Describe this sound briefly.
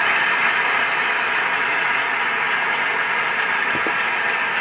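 Steady hiss like radio static, even and unbroken.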